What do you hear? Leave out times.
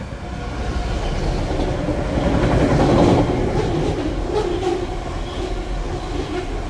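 Class 66 diesel-electric freight locomotive.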